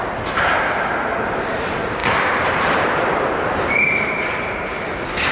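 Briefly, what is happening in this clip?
Ice hockey play in a rink: a steady hiss of skates on ice and arena noise, broken by several sharp knocks and thuds of sticks, puck and players.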